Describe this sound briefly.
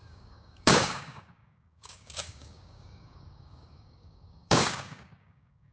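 12-gauge shotgun firing buckshot.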